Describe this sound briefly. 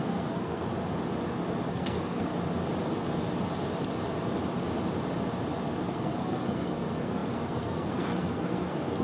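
Yoro Railway 620 series electric train moving slowly past at close range: a steady rumble of wheels and running gear that swells slightly as the cars go by, with a few faint clicks.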